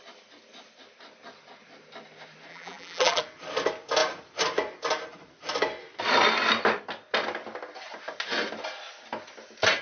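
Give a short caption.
Rhythmic back-and-forth rasping strokes of hand abrasive work, like a file or sandpaper worked over a part. The strokes come in bouts.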